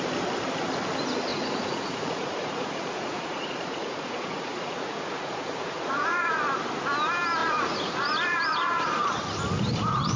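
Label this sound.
crow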